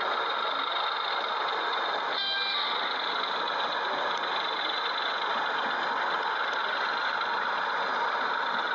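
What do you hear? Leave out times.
Steady diesel engine sound from a model diesel locomotive's onboard sound system as it runs along the layout, mixed with the general hubbub of an exhibition hall.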